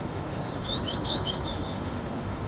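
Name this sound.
bird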